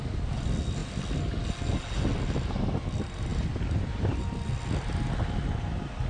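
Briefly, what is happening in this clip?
Strong wind buffeting the microphone, a heavy, uneven low rumble, over the wash of choppy sea water.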